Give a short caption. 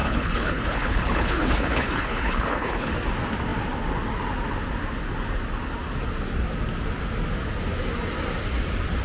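City street traffic: a steady low rumble of cars and motorbikes passing through a busy junction.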